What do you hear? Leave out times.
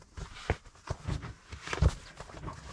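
Rustling of tent fabric and clothing being handled.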